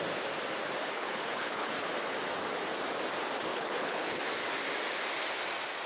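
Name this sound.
ocean waves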